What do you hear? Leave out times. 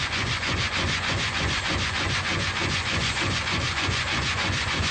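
Vertical frame saw (gang saw) with several blades cutting through a log: a steady, rasping noise that pulses with each fast up-and-down stroke of the saw frame.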